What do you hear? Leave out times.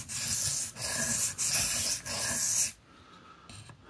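Knife blade stroked across a Shapton Kuromaku 1000-grit ceramic whetstone, a scraping rub with each pass.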